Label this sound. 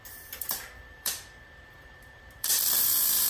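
MIG welder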